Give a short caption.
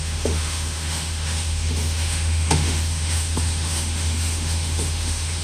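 Chop suey vegetables and chicken sizzling in oil in a nonstick wok while being stirred with a wooden spatula, with a few light knocks and scrapes of the spatula against the pan. A steady low hum runs underneath.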